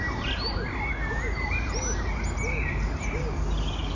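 A distant emergency-vehicle siren wailing up and down in pitch about three times a second, fading out a little over halfway through, over a steady low rumble.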